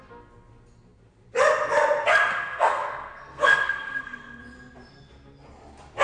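A dog barking in a kennel, each bark ringing off the hard walls: a quick run of barks about one and a half seconds in, one more near the middle, and three rapid barks near the end.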